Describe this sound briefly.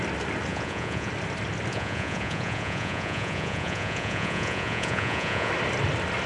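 Heavy rain pouring down steadily, an even hiss with scattered sharp ticks of single drops.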